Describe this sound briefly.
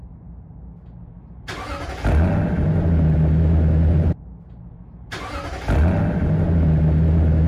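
Cold start of a 2020 Toyota Sequoia TRD Pro's 5.7-litre V8 through a Corsa cat-back exhaust, heard at the tailpipe.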